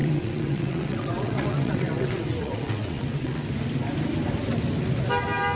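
Chapli kababs frying in a wide pan of hot fat, a steady sizzle over a low street hum. A vehicle horn sounds briefly near the end.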